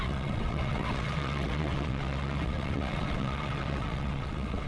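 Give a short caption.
A sailboat's inboard engine running steadily under way.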